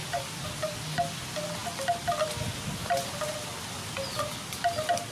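Banana pieces and a wooden ladle knocking against a metal cooking pot as they are scraped in from a bamboo basket. The result is a quick, irregular run of light clinks, each leaving the pot ringing briefly.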